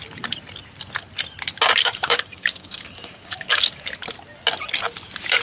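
A hand squeezing and stirring crushed aloe vera in a bowl of water, working it in to dissolve: irregular splashes and sloshes, loudest about one and a half seconds in and again near the end.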